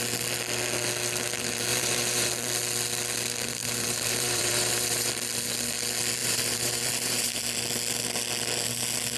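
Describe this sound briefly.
High-voltage electric arc burning into pumpkin skin.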